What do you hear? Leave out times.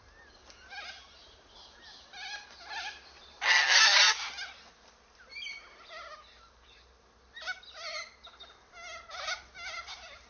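A flock of sulphur-crested cockatoos giving scattered short squawks and chatter.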